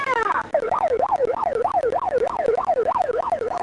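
Police car siren in a fast yelp, its pitch sweeping up and down about three times a second, starting under a second in.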